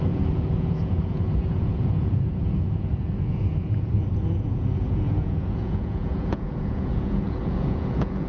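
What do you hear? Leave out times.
Airbus A319 cabin noise during taxi, heard from inside the cabin: its IAE V2500 turbofan engines at low taxi power give a steady low rumble with a constant hum. The noise does not rise, so no takeoff spool-up is heard yet.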